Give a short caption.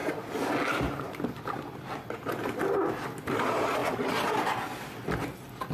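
Cardboard monitor-arm box being handled and opened by hand: the box scraping and sliding on the desk and the cardboard flaps rubbing and pulling open, with scattered sharp knocks and clicks.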